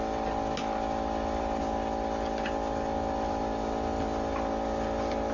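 Rubber straps being unwound from a fiberglass mold shell, giving a few sharp clicks and knocks, the sharpest about half a second in, over a steady hum.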